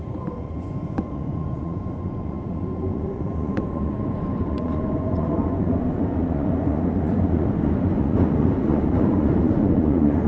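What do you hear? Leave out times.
Meitetsu electric train heard from inside the passenger car, picking up speed on a steel truss bridge. The rumble of wheels on rail grows steadily louder under a faint whine that rises in pitch.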